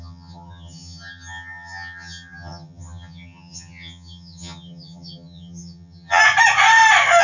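A rooster crowing once, loud, lasting about a second and a half near the end, after a fainter, more distant call about one and a half seconds in.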